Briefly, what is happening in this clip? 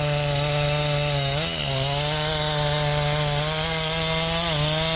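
Two-stroke chainsaw held at high revs as it cuts into the trunk of a standing tree, its pitch dipping now and then as the cut loads the engine.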